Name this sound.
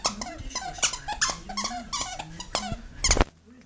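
squeaky toy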